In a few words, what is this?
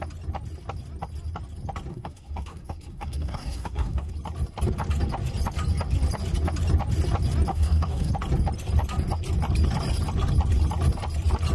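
horse hooves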